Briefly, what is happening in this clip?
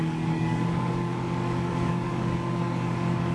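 Tow boat's engine running steadily at towing speed, with the rush of water and wind.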